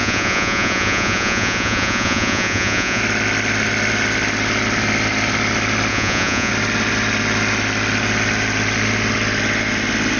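Sailboat's inboard engine running steadily at cruising speed, heard up close in the engine compartment; it is being run up to temperature to test a repaired heat exchanger.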